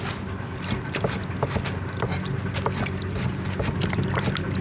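Wet lettuce being handled in a metal colander: irregular light taps and drips, a few each second, over a steady low hum.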